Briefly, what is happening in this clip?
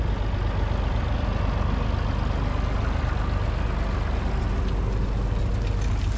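1962 Massey Ferguson 35's 2.5-litre three-cylinder diesel engine running steadily under load while pulling a two-furrow mounted plough.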